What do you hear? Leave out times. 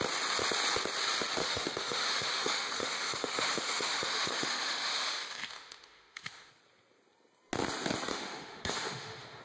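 Fireworks going off.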